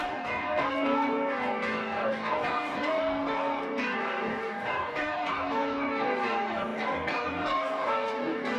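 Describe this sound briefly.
Church bells being rung in changes: a continuous, even run of bell strikes in rotating order, heard from the ringing chamber below the bells as the ringers pull the ropes.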